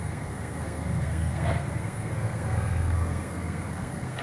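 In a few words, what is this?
rumble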